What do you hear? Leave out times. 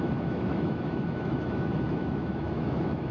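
Steady roar of a Boeing 737-800 in flight, heard inside the cabin beside the wing: CFM56-7B turbofan and airflow noise with a thin high whine.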